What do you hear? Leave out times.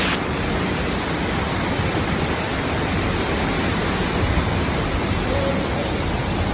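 Steady, even rush of water from a river flowing through a rocky gorge.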